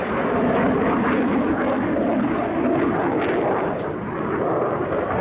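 Loud, steady jet noise from an F-16 fighter flying a display pass, easing slightly about three and a half seconds in and building again near the end.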